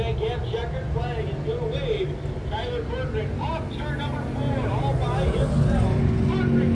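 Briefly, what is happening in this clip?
Racing car engines running around a dirt oval.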